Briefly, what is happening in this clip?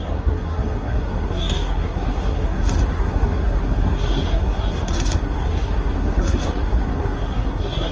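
Diesel-electric locomotive running with a steady low rumble as it pulls passenger cars slowly forward.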